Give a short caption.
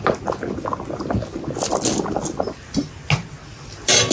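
Water with rice boiling hard in a large aluminium pot, a steady bubbling.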